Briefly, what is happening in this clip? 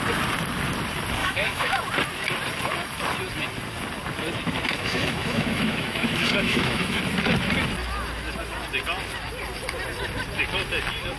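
Background voices of adults and children talking and calling, not close to the microphone, with scattered short clicks and knocks; one sharp knock stands out late on.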